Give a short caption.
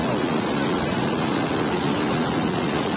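Water rushing out of a weir's sluice gate, a loud, steady churn of white water with no break.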